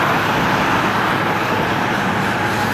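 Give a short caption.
Steady motorway traffic noise: cars passing on a wet road, with tyre hiss on the wet surface.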